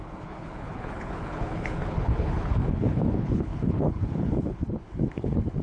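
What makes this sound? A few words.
wind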